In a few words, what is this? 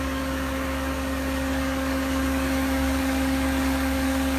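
car engine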